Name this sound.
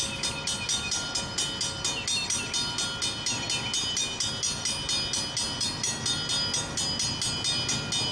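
crossing bell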